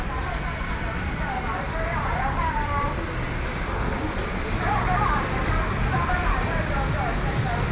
鹽埕區南端里, Kaohsiung City - in Convenience Store
in Convenience Store
Kaohsiung City, Taiwan, 13 May 2014, 20:14